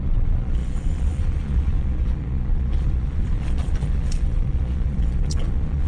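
Boat engine running steadily with a low drone, with a couple of sharp clicks about four and five seconds in.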